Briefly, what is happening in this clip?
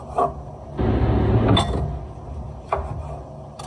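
Kitchen handling noise: short bursts of scraping and rubbing, with a few sharp clicks and knocks between them.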